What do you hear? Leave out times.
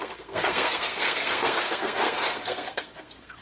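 A heavy thump.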